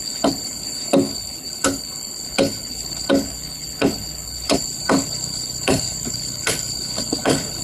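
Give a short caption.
Firewood being chopped by hand with a blade.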